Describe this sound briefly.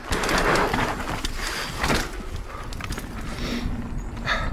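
Propain Spindrift mountain bike rolling fast down a dirt forest trail: knobby tyres rushing over the ground, with wind rumbling on the camera microphone.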